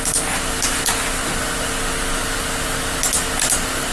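Computer mouse and keyboard clicks: a few short, sharp clicks, mostly in quick pairs, near the start, about a second in and again about three and a half seconds in. A faint steady hum runs underneath.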